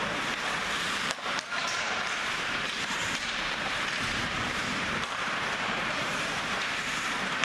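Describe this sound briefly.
Ice hockey play: a steady hiss of skates scraping and carving the ice, with a few sharp knocks of stick, puck or boards scattered through it.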